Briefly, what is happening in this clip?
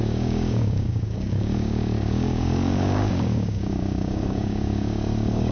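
Bashan 250 quad's single-cylinder four-stroke engine heard close up while being ridden, revving up and down again and again with the throttle. There are several sharp rises in pitch.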